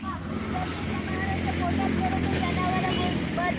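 Voices talking over the low rumble of a motor vehicle going by, which swells to its loudest in the middle and eases near the end.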